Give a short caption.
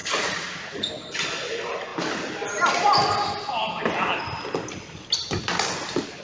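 Ball hockey play on a gym's hardwood floor: sharp clacks of sticks striking the ball and the floor, echoing through the large hall.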